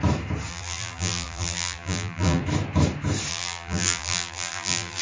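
Paintbrush stroking paint onto a wooden cabinet door, a run of quick, scratchy brush strokes one after another as a second coat goes on.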